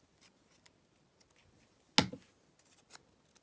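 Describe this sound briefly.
Light scattered clicks and taps of paper pieces and fingers on a card and tabletop as small paper crosses are pressed down with glue.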